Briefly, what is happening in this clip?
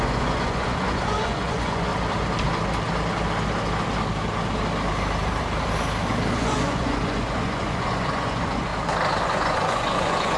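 Classic Scania trucks' diesel engines running as the trucks move slowly past.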